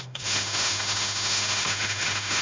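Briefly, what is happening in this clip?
Handling noises.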